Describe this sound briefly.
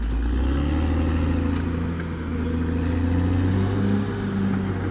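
Caterpillar D6R XL bulldozer's diesel engine working hard as the blade pushes soil.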